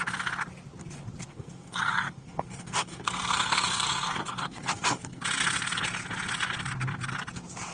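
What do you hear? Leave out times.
Felt-tip marker scratching across colouring-book paper in short back-and-forth strokes with brief pauses, quiet throughout.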